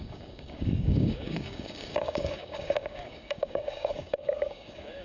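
A paraglider landing on dry ground. There is a short low buffet of wind on the microphone, then an irregular run of sharp knocks and clatter from touchdown and the landing steps, about three or four a second.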